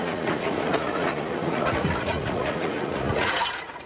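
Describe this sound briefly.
North British Railway 0-6-0 steam locomotive No. 673 running, heard from the footplate.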